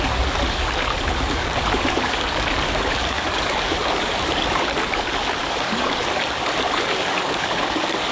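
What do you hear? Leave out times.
Small stream running steadily over a riffle into a pool, a constant rush of water.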